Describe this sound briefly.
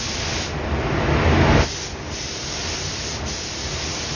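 Compressed-air paint spray gun hissing steadily as motorcycle fairing parts are sprayed, the hiss broken by many short gaps.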